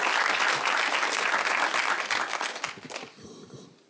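Audience applause, many hands clapping, dying away about two and a half seconds in.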